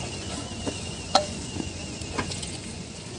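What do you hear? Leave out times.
A hand mixing thick besan (gram flour) batter in a steel bowl: soft wet stirring with a few sharp clicks against the bowl.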